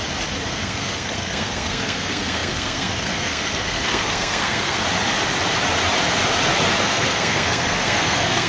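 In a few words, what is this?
rain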